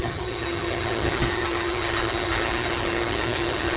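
A small electric motor running steadily with a whirring hum, its low rumble growing a little heavier about one and a half seconds in.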